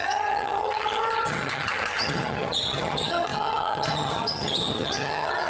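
A basketball dribbled on a hardwood gym floor, with short high sneaker squeaks and voices calling out, all echoing in the gym.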